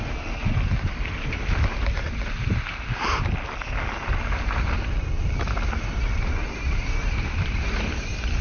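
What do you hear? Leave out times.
Wind buffeting the GoPro Hero 8's microphone as a mountain bike rides fast down a dirt singletrack, with tyre and trail rumble.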